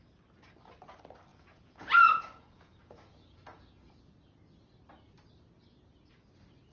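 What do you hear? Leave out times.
Sheepadoodle puppies at play.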